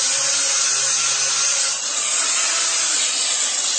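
Angle grinder fitted with a sanding disc, running steadily and sanding welds on mild steel flush, with a motor whine over the abrasive noise. About two seconds in, the low part of the hum drops away and the sound shifts slightly.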